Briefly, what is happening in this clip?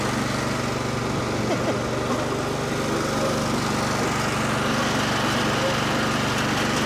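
Craftsman riding lawn tractor's engine running steadily as the tractor drives across the lawn, heard close up from the driver's seat.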